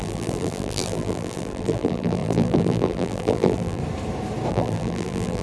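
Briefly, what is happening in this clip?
Running noise heard inside an N700 series Shinkansen car as the train slows into a station: a steady low rumble with scattered clicks and knocks from the wheels on the rails.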